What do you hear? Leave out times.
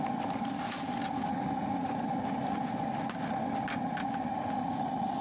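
Metal-casting burner furnace running steadily while it burns the PLA out of a mould.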